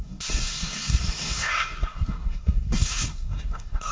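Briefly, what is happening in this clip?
Free-range chickens clucking in short calls, with a few swishing strokes of a broom over a paver patio.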